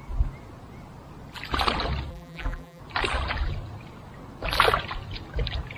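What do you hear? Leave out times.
Several short bursts of splashing from a hooked fish thrashing at the surface of shallow water as it is played on a pole rod, over a low steady rumble.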